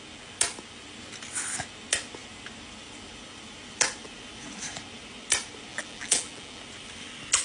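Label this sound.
baby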